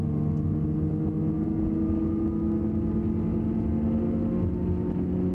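Thalys high-speed train heard from inside the driver's cab: a steady loud running drone with several whining drive tones rising slowly in pitch as the train gathers speed.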